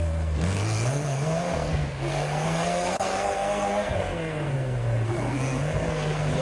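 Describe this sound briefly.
Small homemade tractor's engine revving hard under load as it climbs a dirt slope, its pitch rising and falling several times as the throttle is worked.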